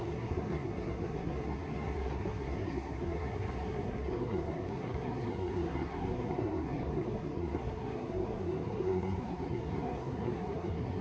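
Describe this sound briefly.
Siemens S70 light rail train running between stations: a steady rumble of wheels on track, with a faint whine in a few tones that drift slightly in pitch.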